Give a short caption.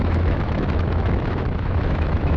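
Can-Am Outlander XMR 1000 quad's V-twin engine running hard at steady speed, with wind buffeting the onboard microphone.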